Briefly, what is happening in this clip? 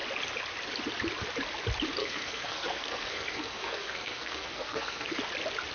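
A shallow stream running over rocks: a steady rush of water with many small splashing ticks.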